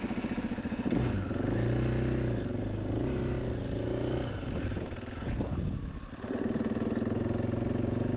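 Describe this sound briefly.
2018 KTM 500 EXC-F's single-cylinder four-stroke engine running as the dirt bike pulls away and rides on. Its pitch rises and falls repeatedly with throttle and gear changes.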